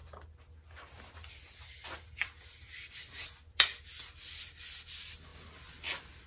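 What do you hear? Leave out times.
Wooden axe handle rubbing and scraping in short, uneven strokes as it is worked out of and back into a PVC tube.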